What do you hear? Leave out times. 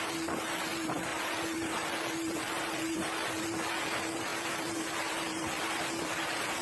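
Compressed-air blast gun hissing steadily as it blasts carbon deposits off engine piston crowns, over a constant low hum.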